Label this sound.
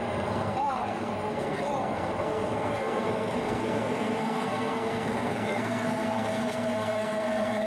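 outboard engine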